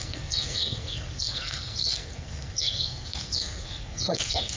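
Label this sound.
footsteps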